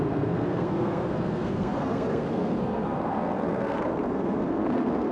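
F-16 fighter jets flying past: a steady, loud rush of jet engine noise whose pitch drifts slowly.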